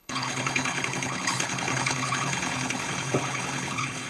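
Benchtop manual milling machine running, its end mill cutting a 3D-printed 316L stainless steel bar: a steady motor hum under a dense rasp of metal cutting. It starts suddenly a moment in.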